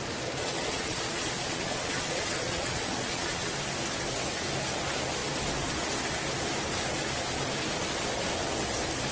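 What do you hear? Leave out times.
Heavy rain driven by strong wind.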